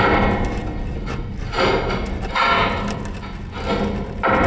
Water tower lightning rod, Polesie, Łódź, Poland - Water tower lightning rod, Polesie, ?ód?, Poland
contact mic recording made during a sound workshop in Lodz. organized by the Museum Sztuki of Lodz.
4 April